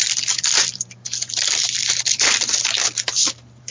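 Hockey cards and thin plastic card sleeves rustling and crinkling as cards are handled and slid into sleeves. The rustling comes in two stretches, the second longer, with a light tap near the end.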